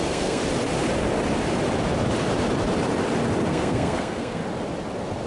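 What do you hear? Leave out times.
Waves washing on a shore with wind.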